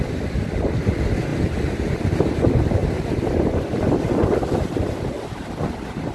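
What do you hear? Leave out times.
Strong wind buffeting the microphone in gusts, over rough sea surf washing and breaking along the shore.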